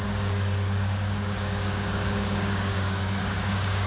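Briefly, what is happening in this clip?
Engine of a vintage Oliver row-crop tractor running steadily under load as it drags a weight-transfer pulling sled at a slow crawl.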